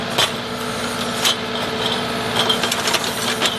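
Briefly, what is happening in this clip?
John Deere 2038R compact tractor's three-cylinder diesel running steadily under backhoe work, while the ripper tooth tears at a stump. Frequent sharp cracks and snaps come through over the engine as solid, live roots rip and break.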